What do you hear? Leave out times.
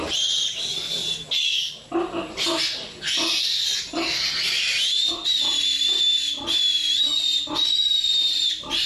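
A piglet squealing while it is held and handled.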